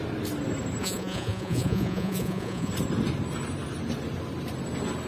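Steady hum of street traffic and vehicle engines, with the footsteps of someone walking, heard as light clicks about every half second.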